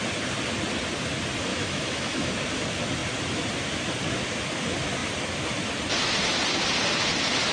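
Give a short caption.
Waterfall: a steady rush of falling water.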